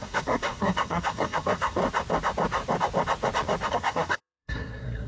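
A coin scratching a lottery scratch-off ticket in rapid back-and-forth strokes, about five a second. The scratching cuts off suddenly about a second before the end.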